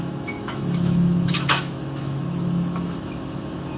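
Aquarium air pump running with a steady low hum, with a few scattered sharp clicks, the loudest a pair about one and a half seconds in.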